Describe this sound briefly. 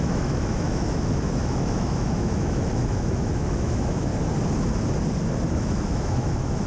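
Car being driven on a wet race circuit: loud, even rumble of the engine mixed with wind and tyre noise on wet tarmac.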